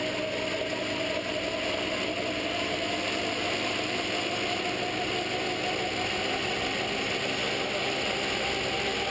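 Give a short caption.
MTO Sport (MT-03) gyrocopter's engine and pusher propeller running on the ground before takeoff. The note slowly rises in pitch for most of the time.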